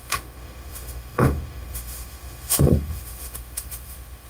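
Small plastic and metal parts of an RC model-car axle being handled: a light click, then two soft knocks about a second and a half apart.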